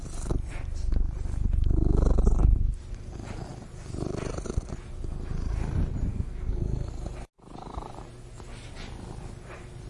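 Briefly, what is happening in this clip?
Domestic cat purring.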